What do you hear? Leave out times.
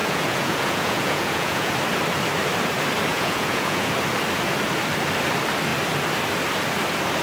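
Steady rushing of a small waterfall pouring down a rock face and over boulders into a rocky stream.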